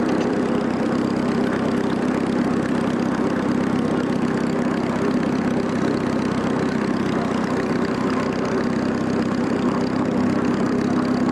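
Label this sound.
locomotive engine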